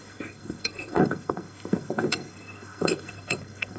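Metal oil filter sandwich adapter with a brass fitting being handled and knocked against a plastic truck bed liner: a scatter of light clinks and knocks, the loudest about a second in.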